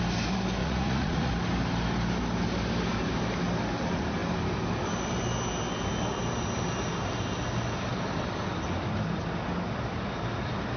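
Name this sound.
bus air brake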